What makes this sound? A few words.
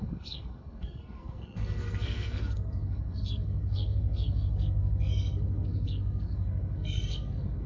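honeybee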